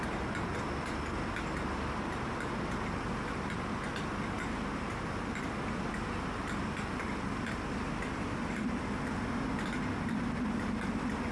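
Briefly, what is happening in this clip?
Railway platform ambience.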